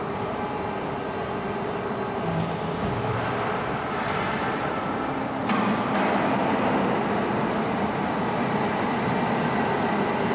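Hydraulic press brake running: a steady mechanical hum and rumble from its hydraulic pump unit, with a sharp clack about five and a half seconds in, after which it runs louder, and another clack near the end.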